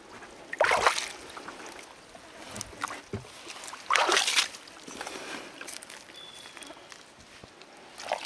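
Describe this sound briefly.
Someone climbing out of a kayak onto a muddy bank and walking up over dry soil and leaf litter.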